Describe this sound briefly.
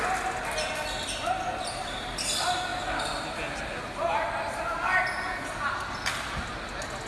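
A basketball bouncing on the hardwood court of a large gym, with scattered sharp knocks under a steady background of crowd voices and chatter.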